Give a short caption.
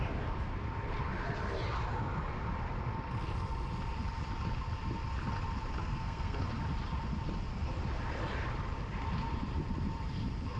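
Wind buffeting a GoPro microphone on a road bike descending at speed, a dense steady rush with road rumble underneath.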